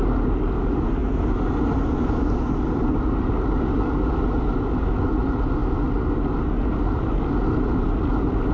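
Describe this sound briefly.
Loud, steady wind noise buffeting the microphone of a camera mounted on a road bike's handlebars while riding at speed.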